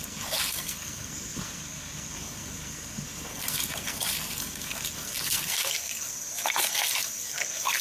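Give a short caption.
Stream water splashing and sloshing as raw chicken pieces are rinsed by hand, in several short bursts of splashes with quieter trickling between.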